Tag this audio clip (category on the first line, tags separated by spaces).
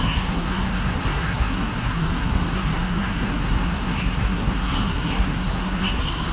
Soundscapes > Nature
phenological-recording meadow alice-holt-forest natural-soundscape nature soundscape raspberry-pi field-recording